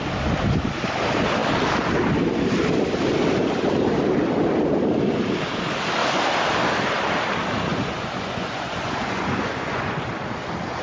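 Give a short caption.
Small waves breaking and washing up onto a sandy beach.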